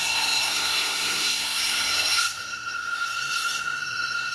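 Table saw ripping a thin end-grain maple strip into a 1/4-inch strip, its motor running steadily. The hiss of the cut drops away about two and a half seconds in as the strip clears the blade, and the saw runs on.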